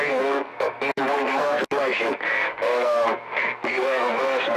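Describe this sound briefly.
Voices of CB radio operators talking over the air, heard through a radio receiver's speaker as narrow, hard-to-make-out speech.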